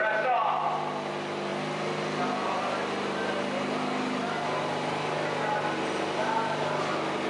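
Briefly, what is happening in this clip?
A small garden tractor's engine running steadily while hitched to a pulling sled.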